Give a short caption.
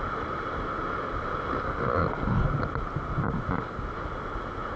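Surf washing steadily over a rocky, stony shore.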